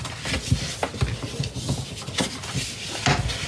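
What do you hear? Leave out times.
Sheet of scored cardstock being folded along its score lines and creased by hand.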